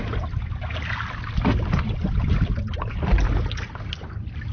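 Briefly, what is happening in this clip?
Small waves lapping and splashing against the side of a boat's hull, with wind rumbling on the microphone.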